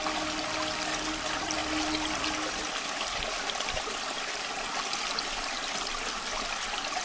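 Steady trickling, flowing water with a fine crackle, and a low steady tone that stops about two and a half seconds in.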